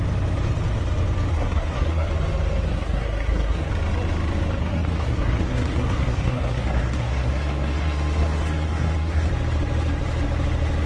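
UTB 445 tractor's three-cylinder diesel engine running steadily while driving, heard from inside the cab. The engine note shifts about seven and a half seconds in.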